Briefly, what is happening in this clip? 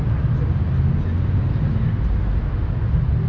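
Steady road-traffic rumble from the harbourside road and the elevated highway beside it.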